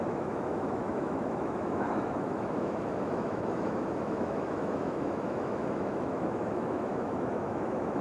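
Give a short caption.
Steady rush of high floodwater pouring through a dam and running fast downstream, an even noise that does not let up.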